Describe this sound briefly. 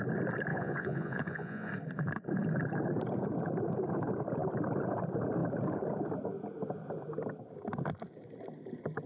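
Muffled underwater rushing and bubbling of water and air during a dive, with a few short lulls.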